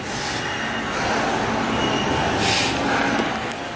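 Steady room noise in a gym with two short, sharp hissing breaths, about a third of a second in and near the three-second mark, from a man straining through dead-hang chin-ups.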